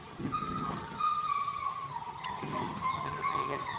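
A dog's long, high-pitched whine, wavering slightly in pitch, held for most of the few seconds after it starts about half a second in. It is the excited vocalising of a dog running an agility course.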